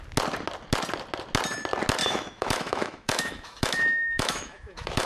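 A string of handgun shots, about two a second, with steel plate targets ringing briefly as hits land on them.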